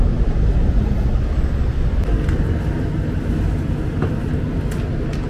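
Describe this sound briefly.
Steady low rumble of background noise.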